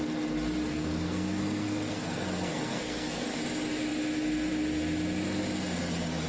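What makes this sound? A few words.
loader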